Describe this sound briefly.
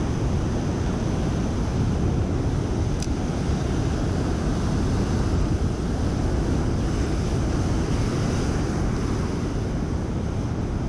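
Wind rumbling across an action camera's microphone over surf breaking on rocks, a steady loud roar.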